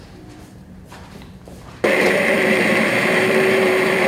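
Hand-held immersion blender running in a pot of cooked split pea soup, puréeing the peas. It starts suddenly about halfway through and runs at a steady pitch.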